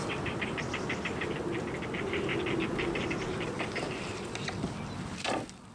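Rapid, even chirping, about eight short notes a second, over a steady low hum. About five and a half seconds in it drops away and a sharp crack follows, as a dry branch is snapped.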